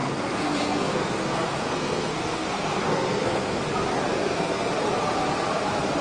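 Steady rushing background noise, even and unbroken.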